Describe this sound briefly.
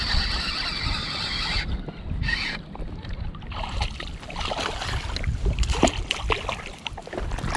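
Water hissing and lapping close to the microphone.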